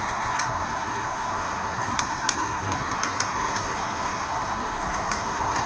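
OO gauge model of an NI Railways multiple unit running along the track: a steady motor hum with scattered sharp clicks.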